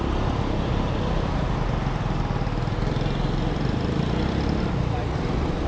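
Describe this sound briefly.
Busy city street traffic: steady motor-vehicle engine and road noise.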